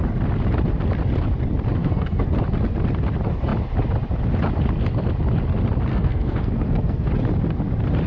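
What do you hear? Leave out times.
Wind buffeting a microphone held out of a moving passenger train, over the train's steady running rumble on the rails. Loud and unbroken throughout.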